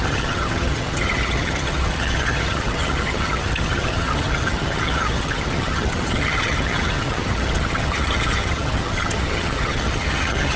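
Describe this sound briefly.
Muddy creek water lapping and splashing against a plastic kayak hull, with small scattered splashes from the paddle as the kayak moves downstream, over a steady low rumble.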